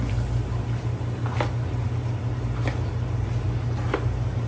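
Metal ladle and spoon stirring wet rice noodles in broth in a large aluminium pan, a wet squishing with four sharp clinks of metal on the pan, over a steady low hum.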